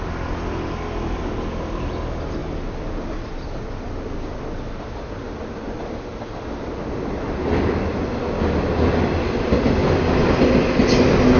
above train tracks, near Kyoto Station - shinkansen, passengers trains, cargo, crows
... and audible microphones